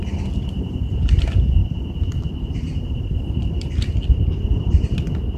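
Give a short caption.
An insect trilling steadily on one high pitch.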